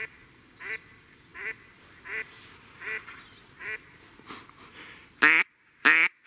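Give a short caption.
Duck quacks: a run of evenly spaced quacks.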